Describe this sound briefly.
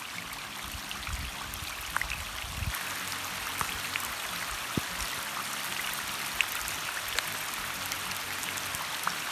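Heavy rain pouring onto a river's surface: a dense steady hiss with sharp individual drop splats.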